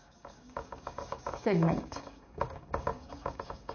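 Marker pen writing on a whiteboard: a quick run of short strokes as letters are written, with one spoken word about halfway through.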